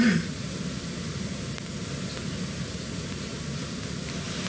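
Steady hiss of room-microphone noise in a quiet bedroom, with a brief murmured voice sound just after the start and a faint click a little later.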